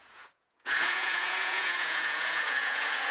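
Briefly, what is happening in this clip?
Electric kitchen mixer grinder running, grinding dry grated coconut to a fine powder in its stainless steel jar.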